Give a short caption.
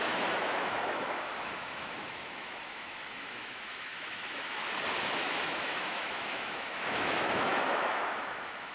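Waves breaking on a shingle beach and washing over the pebbles, in slow surges that swell and fade.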